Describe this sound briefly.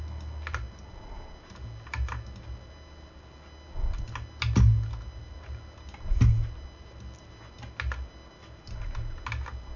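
Computer keyboard keys tapped sparsely, a few short clicks at a time.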